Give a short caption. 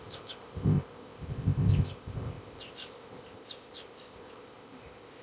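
Honeybees buzzing faintly around a small hive's entrance, with single bees flying past close by in louder swelling buzzes.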